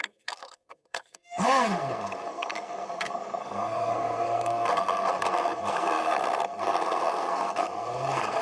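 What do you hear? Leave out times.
A few scattered clicks.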